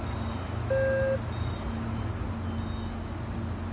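Queensland Rail New Generation Rollingstock electric train standing at the platform with a steady low hum, and one short single-pitch beep about a second in.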